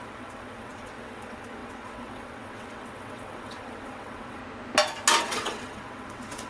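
A couple of sharp clatters about four and a half seconds in, as chopsticks knock against a ceramic bowl. A steady background hum runs underneath.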